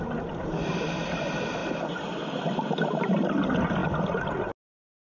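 Muffled underwater water noise picked up by a GoPro camera sealed in its housing, growing louder and rougher in the second half and cutting off suddenly near the end.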